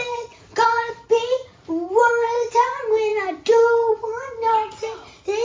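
A child singing unaccompanied: short sung phrases on a high, fairly steady pitch, with brief gaps between them.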